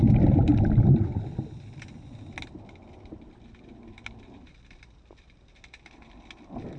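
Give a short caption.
A diver's breathing regulator underwater.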